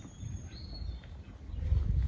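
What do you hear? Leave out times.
Birds chirping and calling in short, high notes.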